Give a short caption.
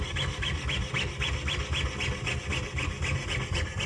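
A jeweler's saw blade cutting through a Susan B. Anthony dollar coin by hand, its fine teeth rasping on the metal in rapid, even back-and-forth strokes.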